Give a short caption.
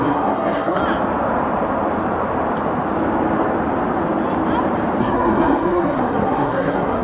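Indistinct voices over a steady background noise.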